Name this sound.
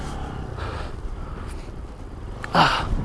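motorcycle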